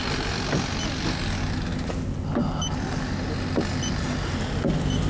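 Four short knocks and clicks of a car's parts being handled, the loudest near the end, over a steady low hum.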